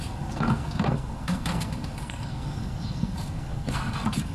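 A few sharp knocks at uneven intervals: two close together about half a second apart near the start, then softer ones, and another near the end.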